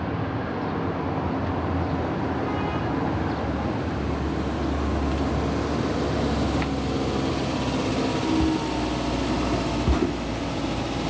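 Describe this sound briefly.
Steady noise of passing road traffic, swelling a little.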